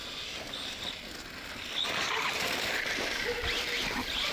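Losi Tenacity T brushless 4WD RC truggy driving across grass and dry leaves: motor whine and tyre noise, louder from about two seconds in.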